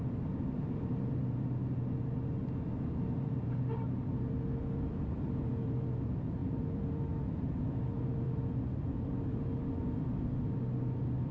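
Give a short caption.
Cabin drone of a BAe Jetstream 41's twin Honeywell TPE331 turboprop engines and propellers in cruise flight: a steady low hum over a rumble.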